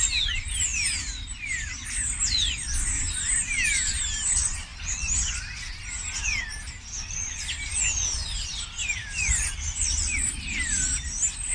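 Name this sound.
birds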